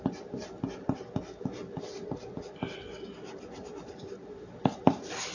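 Block eraser rubbing pencil lines off drawing paper in short, quick, faint strokes, busiest in the first couple of seconds, with a couple of louder knocks about five seconds in.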